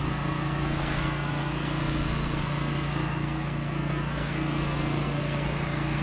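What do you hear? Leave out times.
Pressure washer engine running steadily under the hiss of the lance's water jet on block paving, as the drive gets its final rinse.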